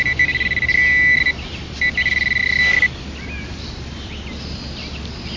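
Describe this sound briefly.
Garrett handheld pinpointer probing a dug hole in the soil, sounding a high, rapid pulsing beep in several bursts as it picks up buried metal.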